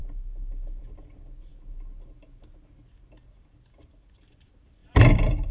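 Sounds of outdoor tennis play: faint scattered ticks and a low rumble, then a sudden loud hit about five seconds in that dies away within half a second.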